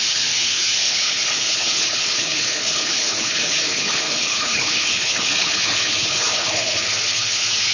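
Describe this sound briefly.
Process-plant equipment running: a steady loud hiss with a whine over it that wavers slowly up and down in pitch, over a low hum.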